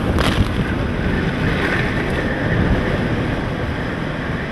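Strong hurricane wind blowing steadily through trees, with gusts buffeting the microphone. A single sharp tap sounds about half a second in.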